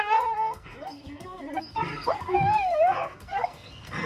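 Siberian huskies vocalizing in a string of short cries that waver up and down in pitch, with one longer wavering cry past the middle, during rough play between an adult husky and a puppy.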